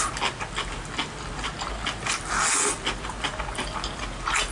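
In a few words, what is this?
noodle slurping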